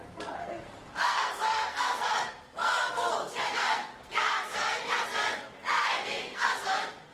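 A large group of students shouting in unison: a rhythmic chant of short, loud cries, about one to two a second, starting about a second in.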